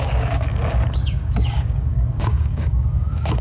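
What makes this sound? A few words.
knife chopping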